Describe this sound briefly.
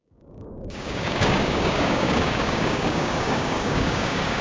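Thunderstorm at sea.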